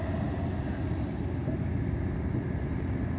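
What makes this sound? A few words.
truck engine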